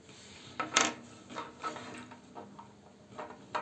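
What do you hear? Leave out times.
A small plastic toy figure rubbed and scraped against a wooden tabletop in several short strokes.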